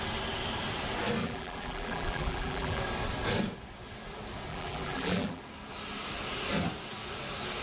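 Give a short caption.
LMS Stanier Black Five 4-6-0 steam locomotive 45428 pulling away from a stand. A steady hiss of steam comes first.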